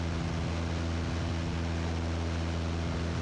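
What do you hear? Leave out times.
Cessna 172's piston engine and propeller droning steadily in cruise flight, with a constant rush of airflow over it.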